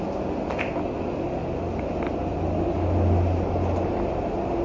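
Steady low rumble of road traffic, with a heavy vehicle's engine hum swelling and fading about two and a half seconds in. A few faint clicks sound over it.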